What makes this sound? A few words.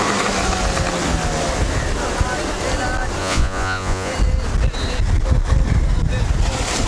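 fishermen chanting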